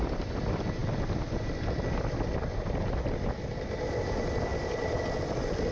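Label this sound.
go-kart engine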